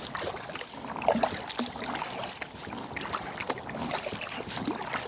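Kayak being paddled on calm water: quiet paddle dips and drips, with scattered light ticks.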